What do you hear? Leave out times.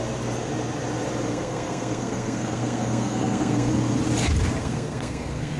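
Handling noise from a phone carried while walking.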